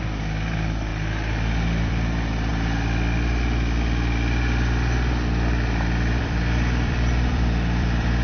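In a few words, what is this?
tractor engine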